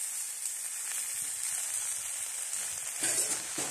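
Steady sizzle and crackle of a hot wok as bitter gourd leaves are tipped into the oil. Near the end, two louder scrapes as a metal spatula starts stirring the leaves.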